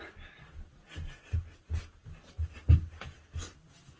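Feet thudding on the floor as a person dances: a run of irregular low thumps, the loudest about three seconds in.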